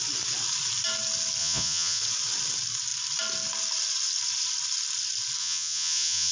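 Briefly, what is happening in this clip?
Sliced onions and garlic sizzling steadily in hot oil in a pot.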